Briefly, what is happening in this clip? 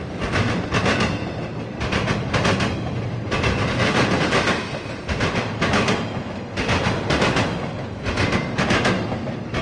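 An intermodal freight train's cars rolling past close by: steel wheels clacking over rail joints in a quick, uneven rhythm over a continuous rumble and rattle.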